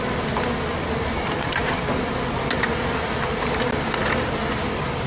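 A honeybee colony buzzing steadily in and around an opened stacked-box hive. A few sharp clicks come through the buzz, the loudest about two and a half seconds in.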